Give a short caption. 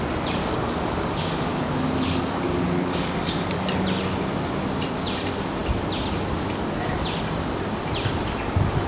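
Outdoor ambience.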